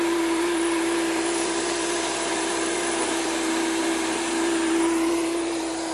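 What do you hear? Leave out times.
Powersmart PS10 electric chipper shredder running steadily, its motor giving an even, unchanging whine.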